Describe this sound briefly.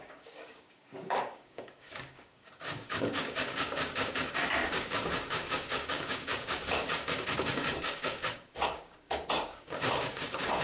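Raw pumpkin being grated on a hand grater: runs of quick, even rasping strokes, broken by short pauses.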